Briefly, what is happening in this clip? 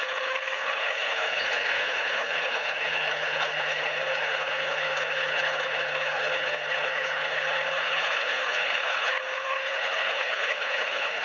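Small dirt-track race car's engine running hard, heard from the cockpit under loud wind and track noise.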